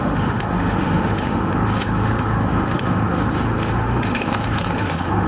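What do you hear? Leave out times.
Beta Alp trail motorcycle's single-cylinder engine running steadily under load on a rocky climb, with a constant clatter of stones and chassis rattles over it.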